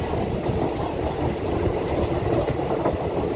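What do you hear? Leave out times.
Passenger train running along the track, heard from on board: a steady rumble of the carriage and wheels on the rails, with occasional light clicks.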